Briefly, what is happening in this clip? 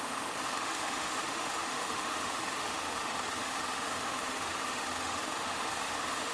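Super 8 film projector running, a steady mechanical whir.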